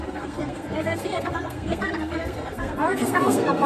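Voices chattering at a busy market stall, with a woman starting to speak close by near the end.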